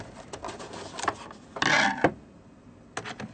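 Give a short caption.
Irregular clicks and knocks of parts and tools being handled during repair work, with a few short stretches of scraping or rubbing.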